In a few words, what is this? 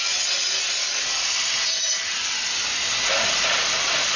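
angle grinder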